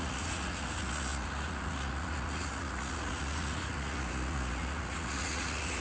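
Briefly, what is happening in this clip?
Steady drone of road traffic and idling vehicle engines, with a constant low rumble, tyre hiss from passing cars rising and falling, and a brief bump late on.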